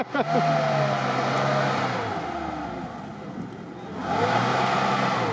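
Lada Niva's engine revving hard under load in two long surges, easing off for a moment about three seconds in before rising again.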